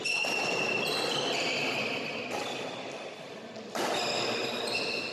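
Badminton doubles rally in a sports hall: a few sharp hits, about three, with high squeaking tones that shift in pitch, typical of court shoes on the floor, ringing on in the hall's echo.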